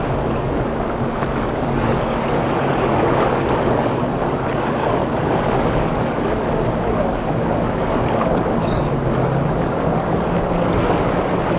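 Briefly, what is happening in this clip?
Boat engines running at low speed under wind on the microphone and water noise.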